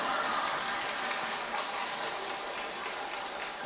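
An audience clapping: a dense patter of many hands that slowly dies away.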